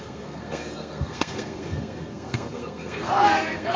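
Crowd and court background at a volleyball match, with a low thud and then two sharp slaps of the ball being struck, about a second and a half and two and a half seconds in. A man's voice calls out near the end.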